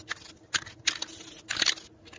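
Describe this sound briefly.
Aerosol spray paint can hissing in many short bursts with brief pauses between them.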